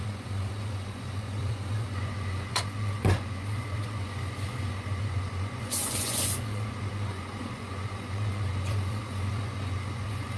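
Oil being poured into an empty steel wok on a hob over a steady low hum. Two sharp knocks come close together about two and a half seconds in, and a short hiss follows a little past halfway.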